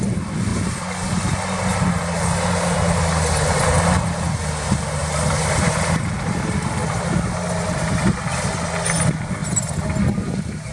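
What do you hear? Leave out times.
Heavy diesel earthmoving machinery running at work: a steady deep engine note that shifts in pitch several times as the load changes.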